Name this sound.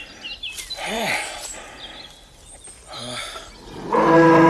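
bear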